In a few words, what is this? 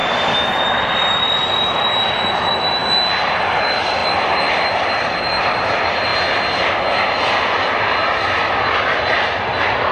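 jet engine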